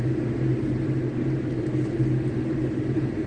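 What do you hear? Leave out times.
Food sizzling as it fries in oil in a nonstick pan, over a steady low hum.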